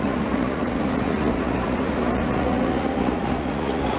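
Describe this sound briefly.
Inside a moving R160B subway car with Siemens propulsion: steady running and track noise.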